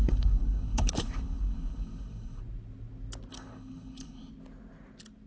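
A few sharp clicks from a computer mouse and keyboard, the loudest about a second in, over a low steady hum that fades away.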